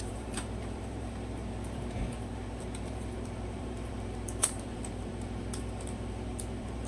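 Fingernails picking and scratching at the tape seal on a cardboard box flap: scattered small clicks and scrapes, with one sharper click about four seconds in. A steady low hum runs underneath.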